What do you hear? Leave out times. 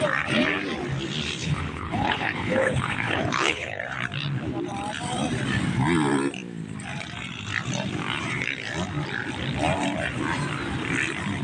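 Motocross dirt bike engines revving as the bikes race past and take jumps on a dirt track, with people's voices over them.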